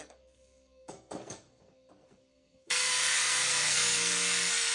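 Corded electric drill boring into a wall, a loud steady grinding whine that starts about three seconds in. Before it, small clicks and scrapes of a screwdriver fastening metal mounting brackets to the back of a TV.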